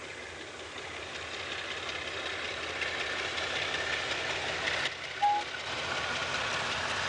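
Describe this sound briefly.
Diesel-hauled passenger train running past, its sound growing steadily louder as it approaches.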